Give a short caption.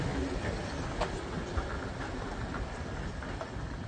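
Goods train of vans and wagons rolling away along the track, the wheels clicking now and then over rail joints, the rumble growing fainter as the brake van passes and recedes.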